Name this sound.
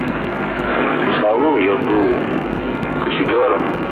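speech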